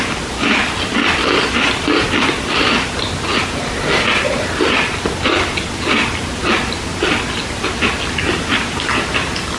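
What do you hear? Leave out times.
Someone eating an Ultimate Chocolate Oreo, a chocolate sandwich cookie with a thick chocolate cream filling.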